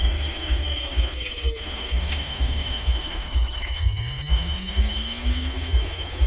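Tropical forest ambience: a steady high-pitched insect drone with a thin, constant whine, over an uneven low rumble of wind on the microphone.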